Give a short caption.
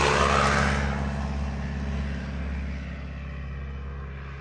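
Single-engine propeller warplane flying past overhead.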